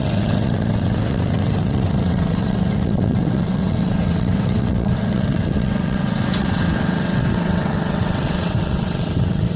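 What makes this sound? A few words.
truck engine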